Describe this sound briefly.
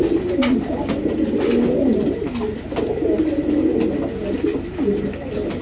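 Many domestic pigeons cooing together in a low, overlapping chorus, with scattered faint clicks.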